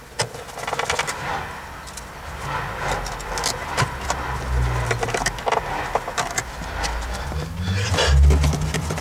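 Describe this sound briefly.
Hand-work noises: scattered clicks, knocks and handling rustles as a screwdriver is worked into a wooden batten and plastic pipe clips are fitted around a vacuum-cleaner hose.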